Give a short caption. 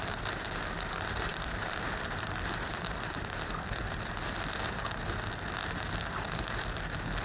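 Heavy rain on a moving car's roof and windshield, many drops ticking individually over a steady hiss, with a low rumble from the car and its tyres on the wet road.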